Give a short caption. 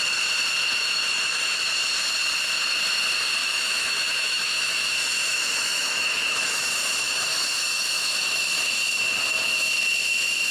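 F-16 fighter jets' turbofan engines running at taxi power: a steady high whine over a rushing rumble.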